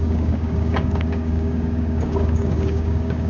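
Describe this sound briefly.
Excavator engine and hydraulics running steadily.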